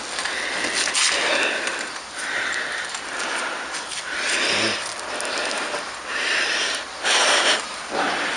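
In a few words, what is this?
breathing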